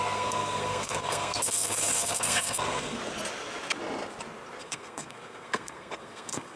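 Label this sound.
power tool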